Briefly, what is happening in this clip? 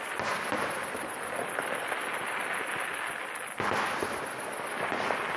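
Aerial firework shells bursting in a display: about ten sharp bangs at uneven intervals over a steady hiss.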